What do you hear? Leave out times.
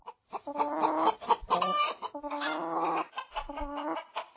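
Hens clucking and cackling in rapid runs of short calls, broken by brief pauses.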